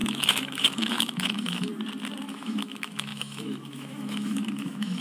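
Plastic Beyblade packaging crinkling and clicking as it is handled, in quick, irregular clicks that are densest in the first couple of seconds and sparser after.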